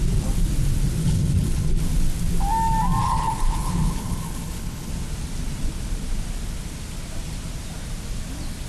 cranes passing over the bog as a thunderstorm approaches at a small cabin in southeast estonia